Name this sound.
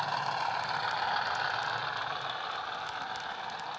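model locomotive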